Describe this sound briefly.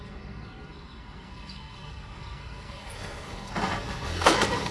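Low steady rumble of a car idling, heard from inside the cabin.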